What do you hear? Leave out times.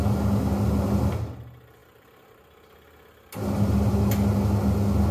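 Twin-tub washing machine's wash motor running steadily with a loud hum, driving the pulsator through its refitted drive belt.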